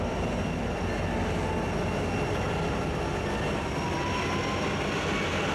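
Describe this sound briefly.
Union Pacific diesel locomotives rolling past at close range, engines running with a steady rumble.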